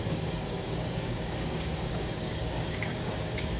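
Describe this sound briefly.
Steady hiss with a few light knocks and clicks of containers and utensils being handled.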